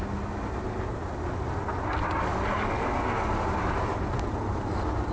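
A car driving on a snow-covered road, heard from inside its cabin: a steady low rumble of engine and tyres, with a rise in hiss from about one and a half seconds in.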